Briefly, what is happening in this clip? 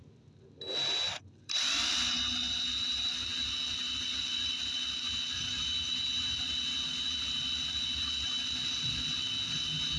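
Electric drill set to run in reverse, drilling with a thin bit into a broken bolt in a cylinder head. The motor whines in two short bursts.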